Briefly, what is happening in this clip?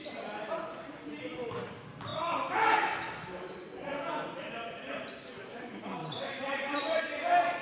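Indoor basketball game: a basketball bouncing on the hardwood gym floor amid indistinct voices of players and spectators, echoing in the large hall.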